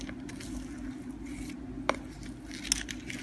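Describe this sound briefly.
Crunchy, foam-bead-filled slime being stretched, squeezed and pressed by hand, crackling and popping with many small clicks.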